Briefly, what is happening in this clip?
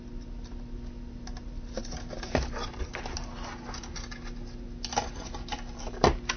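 Scattered small clicks and taps of hands handling capacitors and wires on a metal speaker crossover board.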